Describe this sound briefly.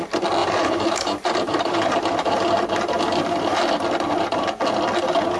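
A 13-inch contour cutter at work, its motors driving the blade head and paper as the blade cuts around the outside edge of a printed graphic.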